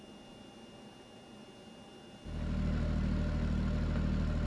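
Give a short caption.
Bladon micro turbine genset running with a steady high whine.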